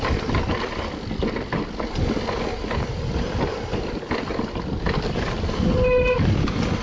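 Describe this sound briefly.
Mountain bike riding down a rough trail: a constant rattle and rumble of the bike and tyres over rocks and gravel.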